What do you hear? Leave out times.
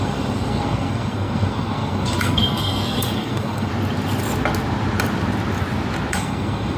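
A few sharp clicks and taps as a crocodile-clip lead is handled and fastened to a small plastic meter's terminal.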